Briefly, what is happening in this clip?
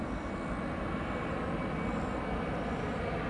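Distant Embraer E175 jet airliner on final approach: its GE CF34 turbofans make a steady rumble with a faint high whine, growing slowly louder as it nears.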